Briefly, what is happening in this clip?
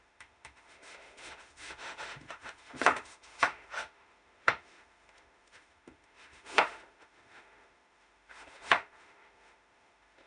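A chef's knife cutting the skin off raw sweet potatoes on a cutting board. The blade knocks sharply on the board at irregular moments, about a dozen times, with softer scraping of the knife slicing through the flesh and peel in between.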